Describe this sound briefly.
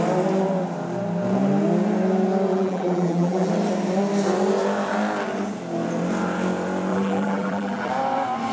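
Engines of several small hatchback race cars revving hard on a dirt track, their pitch climbing and dropping again and again as they accelerate and lift off through the corners.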